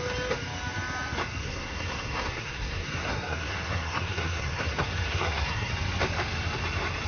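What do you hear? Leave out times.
Electric blender (mixer-grinder) running with a steady whine, ice and ingredients clattering against the jar as a shake is blended.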